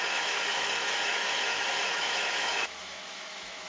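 Cookmii stand mixer running at fairly high speed, its whisk whipping eggs and sugar: a steady motor whir with a faint whine. About three seconds in the sound drops suddenly to a quieter level and carries on.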